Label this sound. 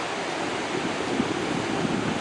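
surf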